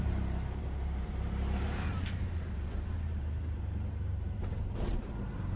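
Auto-rickshaw engine running steadily while driving, heard from inside the open passenger cabin with road noise, its low drone shifting in pitch about two seconds in. Two brief knocks sound, one about two seconds in and another near five seconds.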